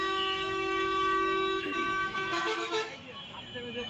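A vehicle horn sounding one long steady note for about three seconds, then stopping.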